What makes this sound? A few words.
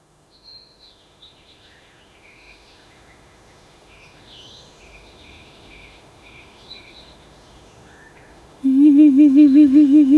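birds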